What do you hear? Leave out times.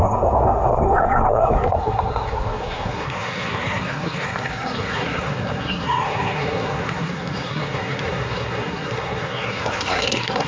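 Water splashing as the flashlight and the camera go under.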